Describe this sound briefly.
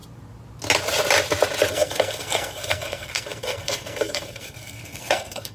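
Paper raffle slips being rummaged in a plastic cup and unfolded by hand: rustling and crinkling in three spells with quiet gaps between, with sharp little clicks of the slips and fingers against the cup.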